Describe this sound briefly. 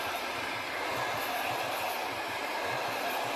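Russian passenger coaches rolling past at speed, their wheels clattering on the track in a steady, repeating rhythm over a continuous rumble.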